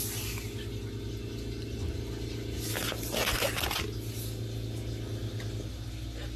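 Plastic sleeve pages of trading cards being handled: a faint swish at the start and a brief crinkling rustle of clicks about three seconds in, over a steady low hum.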